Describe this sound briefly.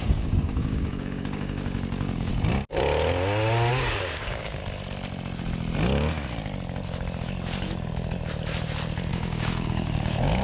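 Gas-powered two-stroke pole saw running.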